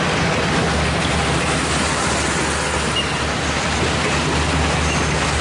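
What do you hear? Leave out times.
EMD GP38 diesel-electric locomotive running, its two-stroke 16-cylinder 645 engine giving a steady low drone under a continuous rushing noise.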